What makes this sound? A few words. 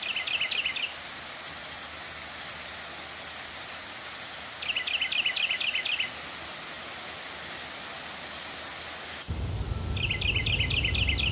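stream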